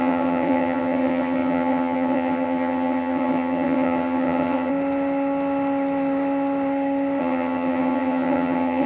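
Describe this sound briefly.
Tractor running a Teagle Tomahawk 8500 bale processor.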